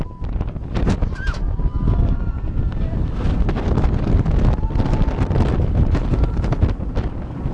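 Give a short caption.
Wind buffeting the microphone and the rumble of the Goliath steel roller coaster train racing down the drop and through the course at speed. Faint rider cries come through now and then.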